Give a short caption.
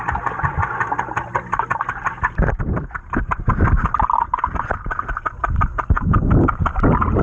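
Muffled underwater sound picked up by a camera held below the surface of a swimming pool: a steady hiss with rapid crackling clicks throughout and a few low thumps from movement in the water.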